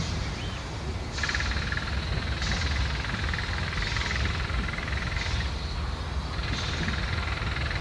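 Narrow-gauge steam locomotive pulling away, its exhaust chuffing in slow, evenly spaced hissing beats a little over a second apart, over a low rumble.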